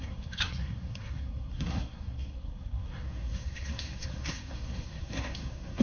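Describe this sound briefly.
Water boiling under a steamer rack in a stainless pot, a steady low bubbling rumble with fine crackle.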